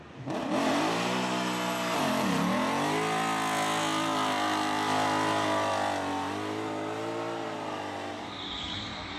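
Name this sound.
car engine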